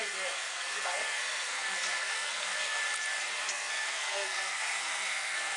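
Hair dryer running steadily: a constant rushing hiss with a thin, steady whine.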